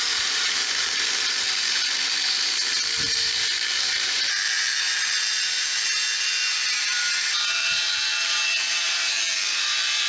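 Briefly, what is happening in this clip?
Angle grinder with an abrasive cut-off disc cutting through a square steel profile pipe.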